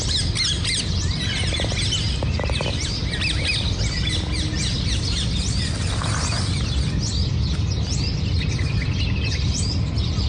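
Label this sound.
birds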